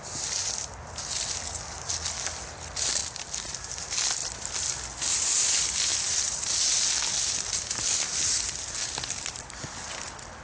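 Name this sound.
dry grass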